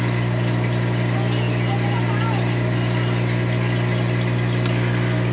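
Aquarium air pumps and filters running: a steady low hum with a faint trickle of water.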